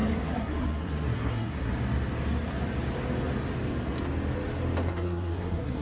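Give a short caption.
Steady, loud low rumble of motor vehicle engines running close by.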